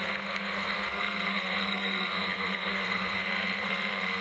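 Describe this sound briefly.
Quadcopter's electric motors and propellers whining steadily, heard close up from the craft itself, the pitch wavering slightly as the motors adjust in flight.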